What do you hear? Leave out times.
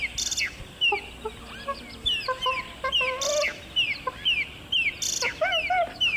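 Monkey calls amid jungle birdsong.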